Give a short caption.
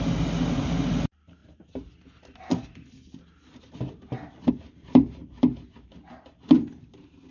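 Amana gas furnace's draft inducer (vent) motor running steadily with water backing up into it, a sign of a blocked vent drain.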